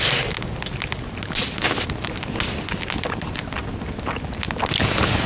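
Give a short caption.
Close crunching and chewing of crispy old-style fried chicken: a string of sharp, irregular crackles and crunches.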